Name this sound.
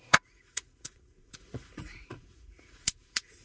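hand claps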